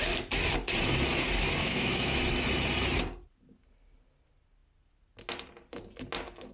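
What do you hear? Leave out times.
Small pieces of abrasive grinder disc clacking and knocking as they are handled and set on a wooden block and the bench.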